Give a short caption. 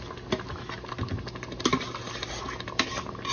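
Stainless steel saucepan clinking against a soup pot while thick cheese sauce is poured from it. A few sharp metal clinks and knocks sound over a low background.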